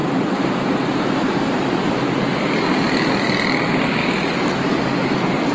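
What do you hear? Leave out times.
Steady hum and rushing noise of a CAF-built fleet P metro train standing at the platform.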